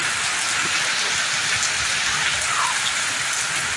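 Heavy rain pouring steadily onto a paved lane and puddles, an even, dense hiss of drops.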